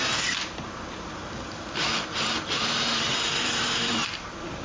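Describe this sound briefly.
Hand-held pneumatic air tool running in a series of short bursts.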